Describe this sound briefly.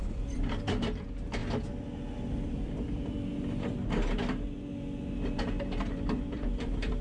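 Hidromek 140 hydraulic excavator running steadily, heard from inside its cab.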